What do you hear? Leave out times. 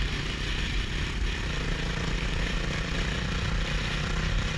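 Off-road motorcycle engine running while being ridden over rough grass, heard from the rider's helmet camera along with wind and hiss.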